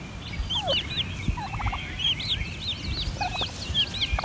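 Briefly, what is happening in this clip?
Turkey poults peeping over and over in short high chirps, with the hen turkey's lower, softer calls now and then among them.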